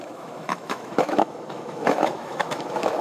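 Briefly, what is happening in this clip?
Skateboard wheels rolling over concrete pavement: a continuous rough rumble, with frequent sharp clacks as the wheels cross seams and cracks in the slabs.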